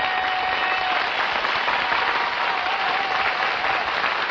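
Studio audience applauding steadily as the comedy duo are introduced.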